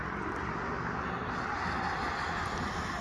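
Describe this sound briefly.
Freight train of tank cars rolling past at a distance: a steady low rumble.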